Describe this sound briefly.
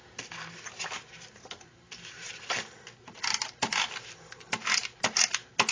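Handheld adhesive tape runner drawn across cardstock, laying glue on the back of a paper mat.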